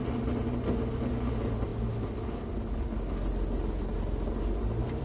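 Porsche 911 991.1 GT3's 3.8-litre flat-six running at low revs as the car rolls slowly, heard from inside the cabin. The engine note eases off about one and a half seconds in and picks up a little near the end.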